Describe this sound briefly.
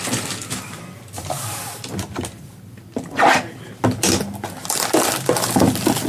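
Cardboard trading-card box (Panini Crown Royale) being handled and opened.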